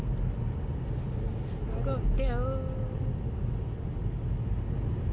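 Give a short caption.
Steady low rumble of a car driving, heard from inside the cabin.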